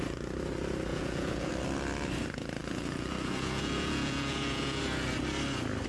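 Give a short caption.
Dirt bike engine running while riding, its pitch rising and falling with the throttle, with a few knocks along the way.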